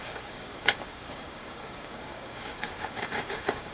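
Small knife blade cutting and scraping along packing tape on a cardboard box: one sharp scrape about a second in, then a few light scratches and taps near the end.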